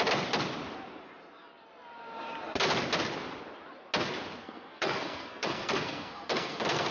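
Firecrackers packed in a burning Dussehra effigy going off in loud bangs, about eight of them at uneven spacing, each trailing off into crackle and echo.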